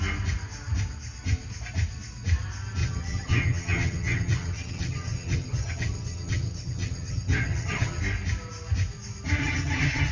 Lunapark Holesovice
Lunapark - in the former Park of Culture and Leisure in Holešovice exhibition area. Roller Caster during Sunday afternoon. Couple of fair attractions, around only few visitors. Vietnamese family resting on bench in front of the construction to observe the show.